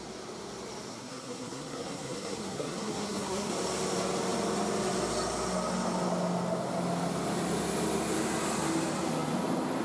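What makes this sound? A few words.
train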